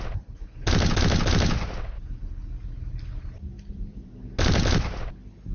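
Three bursts of rapid automatic gunfire: a short burst at the start, a longer one about a second later, and another short burst near the end.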